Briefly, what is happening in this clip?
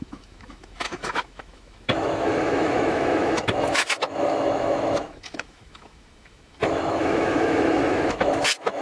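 Weiler LZ280 metal lathe running in repeated short passes while single-point cutting an internal 3 mm pitch metric thread in a nut, with its change-gear train engaged.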